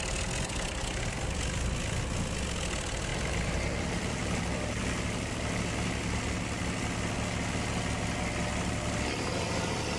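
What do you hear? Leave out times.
Tractor engine sound idling steadily, its note shifting a few times.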